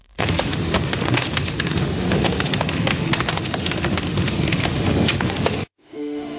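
A large fire burning: dense crackling and popping over a steady rumble. It cuts off abruptly near the end, and a different steady noise follows.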